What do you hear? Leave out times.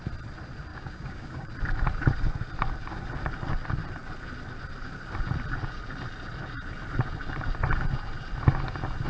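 Two-stroke Zeda 80 motorized-bicycle engine running steadily as the bike rides, with wind rumbling on the microphone and scattered short clicks.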